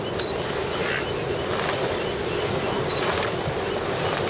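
Steady open-grassland ambience: a low buzzing drone with faint short high chirps now and then, and one brief loud rustle or knock near the end.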